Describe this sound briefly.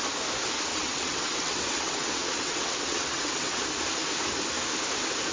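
A small waterfall, water falling and rushing steadily, with a few faint clicks over it.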